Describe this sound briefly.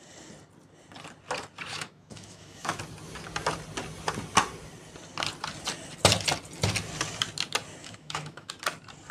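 Plastic highlighter pens clicking and clattering against each other and their plastic box as they are handled and packed away. The clicks are irregular.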